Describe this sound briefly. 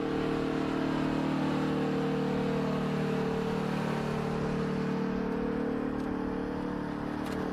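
Big farm tractors' engines working under load while plowing.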